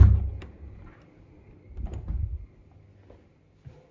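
A wooden, glass-panelled door being pushed open: a sharp latch click and thump, a second click just after, then a softer knock about two seconds in.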